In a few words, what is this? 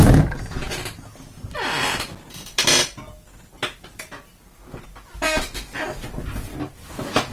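thump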